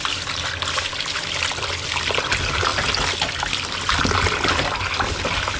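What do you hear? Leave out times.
Scattered knocks and clatter of kitchen handling.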